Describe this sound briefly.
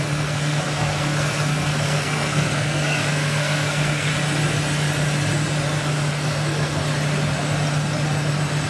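Steady low engine idling hum, typical of the diesel sound modules fitted to scale RC trucks. It runs without change or revving.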